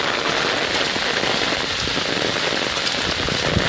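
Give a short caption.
Torrential rain pouring down on a road, a loud, dense, unbroken hiss.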